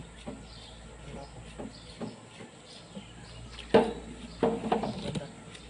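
Tractor front-hub parts being washed by hand in a tray of liquid: splashing, with metal parts clinking and knocking against each other and the tray, sharpest in a cluster of knocks about three and a half to four and a half seconds in.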